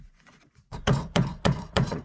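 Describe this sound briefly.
Sharp wooden knocks as the joints of a wooden window frame are struck into place on a plank deck.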